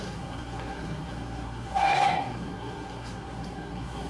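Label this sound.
room hum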